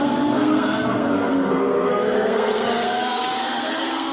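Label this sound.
race car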